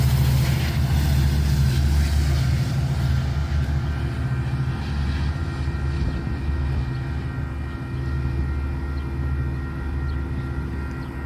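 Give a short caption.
Metra F59PHI diesel locomotive and its train moving away, a steady low engine drone with thin steady tones above it, slowly fading.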